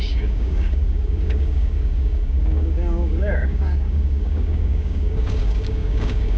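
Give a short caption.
Lifted Chevy square-body 4x4's swapped 6.0 LS V8 running steadily, a low rumble.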